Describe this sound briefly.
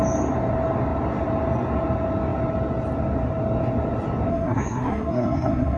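A moving passenger train heard from inside the carriage: a steady rumble of wheels on rail with a whine that slowly rises in pitch. Now and then there is a high squeal and a few clicks.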